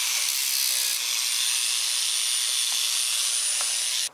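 Handheld angle grinder running with a cut-off disc, grinding through a steel threaded rod: a steady grinding noise with a thin high whine. It stops abruptly near the end.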